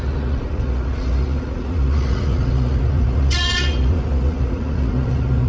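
ThyssenKrupp hydraulic elevator rising between floors, its pump motor running with a steady low hum and a faint constant tone. A short chime rings once a little past halfway.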